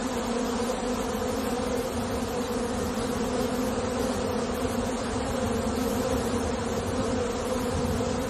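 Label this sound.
honey bees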